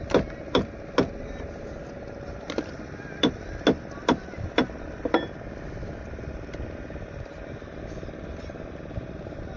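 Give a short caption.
A metal pipe hammering an oyster shell against a wooden boat deck to crack it open.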